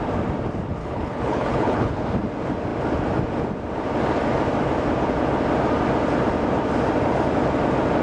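Steady loud rushing hiss of steam venting from steam locomotive 70013 Oliver Cromwell, a BR Standard 'Britannia' Pacific, standing at the head of its train; it grows a little louder about three and a half seconds in.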